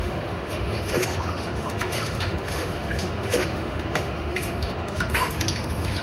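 Engine coolant trickling and dripping out of the 2001 Jeep Cherokee's radiator drain as the radiator is drained. It sounds as faint, irregular drips and small splashes.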